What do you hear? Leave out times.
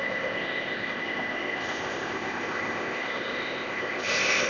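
ÖBB class 4124 Talent electric multiple unit pulling out and accelerating away: a slowly rising electric motor whine over the rumble of wheels on rail, with a steady high whine.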